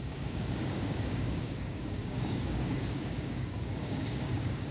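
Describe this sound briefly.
Open box freight wagons rolling past on the rails with a steady rumble of wheels, recurring clacks as the wheels cross rail joints, and a thin high wheel squeal at times.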